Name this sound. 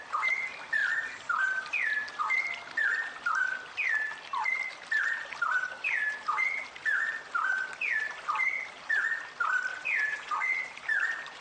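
straw-headed bulbul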